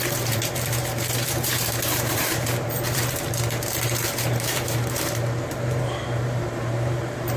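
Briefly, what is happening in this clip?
Plastic film on processed cheese slices crinkling and rustling as the slices are peeled off by hand, with small clicks scattered throughout over a steady low hum.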